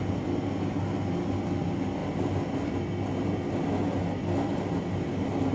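Steady low mechanical hum of a running appliance in the room, even throughout with no strokes or breaks.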